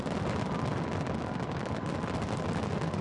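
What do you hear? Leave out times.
Large aerial fireworks display.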